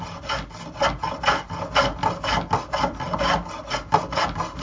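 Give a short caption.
A small hand plane working the rounded wooden head of a mallet held in a vise, shaving wood in rapid short strokes.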